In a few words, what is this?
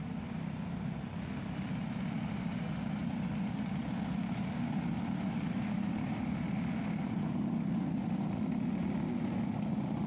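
kart engine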